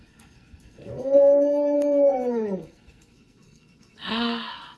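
Alaskan Malamute "talking": one long howling woo, about two seconds, that rises at the start, holds and slides down at the end. About a second later comes a shorter, breathier one.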